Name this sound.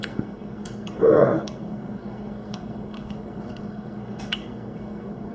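fork and can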